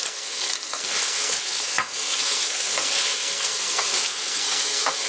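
Beef liver pieces frying in oil with garlic, ginger and green chillies in a stainless steel pan, sizzling steadily while a wooden spoon stirs them. The spoon knocks against the pan a few times, loudest about one and a half seconds in.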